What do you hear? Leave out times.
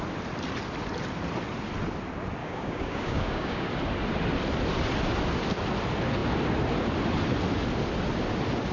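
Whitewater rapids rushing around a kayak, heard from a camera on the boat, with wind buffeting the microphone.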